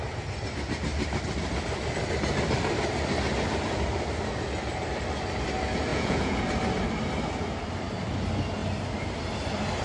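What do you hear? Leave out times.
Freight train cars, mostly autoracks, rolling past on the track.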